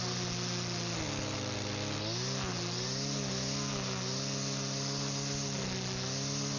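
Shindaiwa two-stroke brushcutter (whipper snipper) running at high revs while its line head trims grass along a path edge. The revs sag about a second in, pick back up a second later, then waver a little as the head works along the edge.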